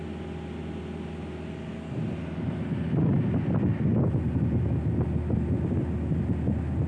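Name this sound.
excavator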